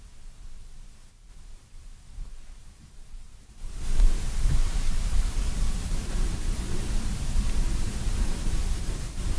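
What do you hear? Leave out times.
Noise floor of a Shure SM7B dynamic microphone through a Solid State Logic SSL2+ preamp with no one speaking: faint room tone at a gain of 8.5 out of 10.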